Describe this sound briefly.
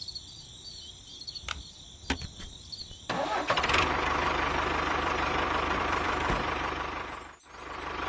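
Light clicks and a high wavering tone.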